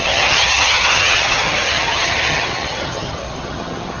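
A road vehicle passing close by, its tyre and engine hiss swelling quickly just after the start and fading away over the next two seconds, over steady traffic noise.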